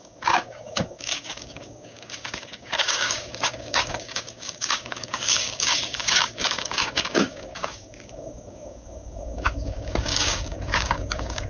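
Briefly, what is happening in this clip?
Slime being squeezed and worked in plastic piping bags: crinkling plastic with sticky crackling and sharp clicks, coming in irregular bursts separated by quieter stretches.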